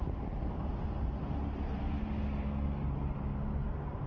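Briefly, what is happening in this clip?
Road and engine noise from inside a moving vehicle at highway speed, with wind buffeting the microphone.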